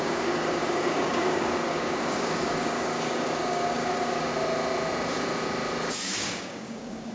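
R160 subway train pulling out of the station: the motors give several steady tones over the rumble of wheels on rail. Brief hisses come about two and five seconds in, then a loud burst of hiss about six seconds in, after which the sound falls to a quieter rumble as the train draws away.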